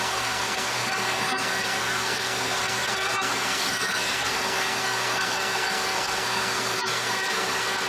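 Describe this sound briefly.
SKIL 10-inch jobsite table saw running at full speed with a steady, loud whine as a board is fed through the blade.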